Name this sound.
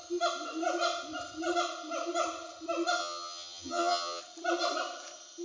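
gibbon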